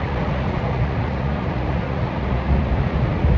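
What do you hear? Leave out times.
Mount Bromo's crater vent roaring as it pours out steam and volcanic gas.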